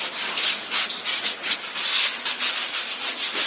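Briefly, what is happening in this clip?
Plastic-gloved hands rolling a rope of twisted-doughnut dough back and forth on a flour-dusted wooden board: repeated dry rubbing and swishing strokes.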